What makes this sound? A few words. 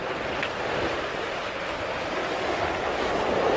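ocean waves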